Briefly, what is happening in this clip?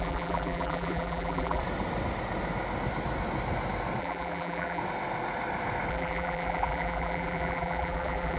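Scania P400 truck's six-cylinder diesel engine running steadily at low revs as the heavy six-axle truck creeps along.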